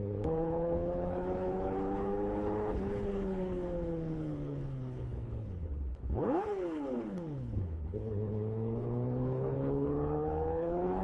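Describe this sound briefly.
Kawasaki ZX-10R superbike's inline-four engine heard from the saddle while riding, its note rising as it accelerates and stepping down at gear changes.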